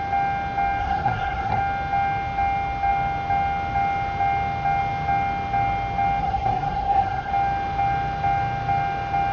Xinxing Rd., Xinfeng Township - In the railway level road
In the railway level road, Traffic sound, Train traveling through
Zoom H2n MS+XY